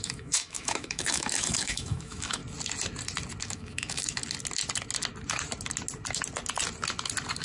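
Clear plastic wrap crinkling and rustling in the hands while a coiled headphone cable is handled, with many small irregular crackles and clicks.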